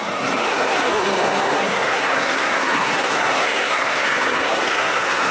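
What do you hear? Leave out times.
Amtrak passenger train passing at speed: a loud, steady rush of wheels on rail and moving air, with a whine that falls in pitch.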